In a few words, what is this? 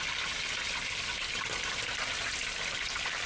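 deep frying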